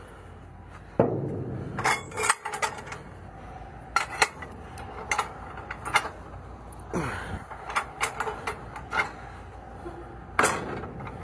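Steel barge rigging being handled on a steel deck while making up a tow: many sharp, irregular metallic clanks and knocks of wire rope, chain and winch gear, starting about a second in, over a steady low rumble.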